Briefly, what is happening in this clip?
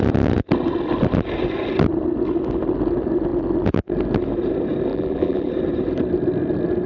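Steady road and wind noise from a cyclocross bike rolling along tarmac at about 12 to 18 mph, with a steady low hum throughout.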